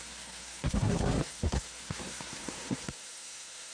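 Run-out noise from an old film's optical soundtrack as blank leader passes: a low hum with scattered crackles, a cluster of loud low thumps about a second in, and more pops. The hum cuts off suddenly about three seconds in, leaving faint hiss.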